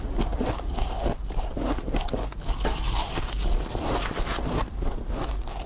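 Soft white ice being crunched and chewed in the mouth, with a spoon scraping into the ice block: a dense, irregular crackling with a few sharper clicks about two and a half seconds in.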